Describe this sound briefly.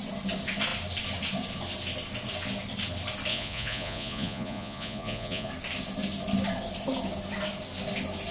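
Water running and splashing while an iron-clogged sediment filter cartridge is rinsed clean by hand.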